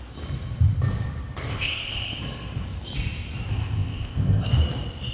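Badminton doubles rally: sharp racket hits on the shuttlecock, short high-pitched shoe squeaks on the court mat, and thudding footfalls as the players move and lunge.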